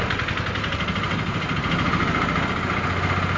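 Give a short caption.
Auto-rickshaw engine running steadily while riding, heard from the passenger seat, with road and rattle noise.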